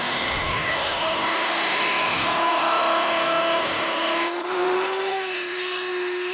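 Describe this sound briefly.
Small hand-held rotary grinder running at a steady high whine while grinding and deburring the inside edge of a freshly cut steel tube, with rasping grinding noise that comes and goes.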